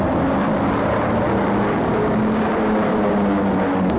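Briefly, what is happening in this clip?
Steady drone of a propeller aircraft engine running at an even speed, a pitched hum that wavers slightly without rising or falling.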